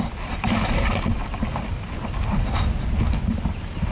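Footsteps and knocks on wooden dock boards while stepping from a boat onto the dock, the sharpest knocks about a second in, over a low steady rumble.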